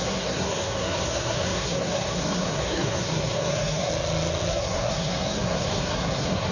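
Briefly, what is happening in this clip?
Farm tractor's engine running hard under load as it pulls a weight-transfer sled down a pulling track: a loud, steady drone whose pitch wavers slightly.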